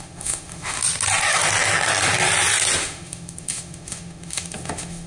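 Yellow plastic sealing tape and the lid being pulled off a plastic takeaway food container: crinkling and crackling, loudest for about two seconds, then dying down to a few faint clicks.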